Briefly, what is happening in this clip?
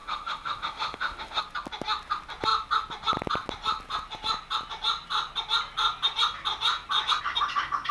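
Chukar partridge (keklik) calling.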